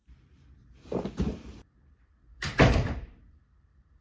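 A door banging twice: two loud, rattling bursts about a second and a half apart, each lasting under a second.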